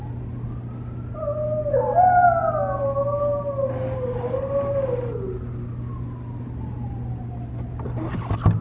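A husky howling: one long, wavering howl that sinks in pitch as it fades, then a few clicks and the start of another howl near the end.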